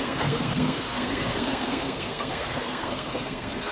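Gram-flour-battered spinach leaves deep-frying in hot oil: a steady sizzle.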